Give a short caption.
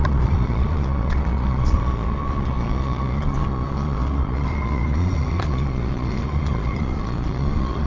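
Outdoor street noise: a steady low rumble of road traffic.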